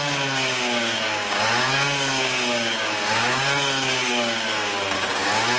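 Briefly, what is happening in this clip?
Honda Super Dio scooter's small two-stroke engine revved up and down repeatedly with the throttle, driving the lifted rear wheel, the last rev held longest.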